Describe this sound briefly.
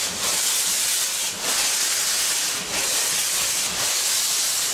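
USATC S160 2-8-0 steam locomotive pulling away.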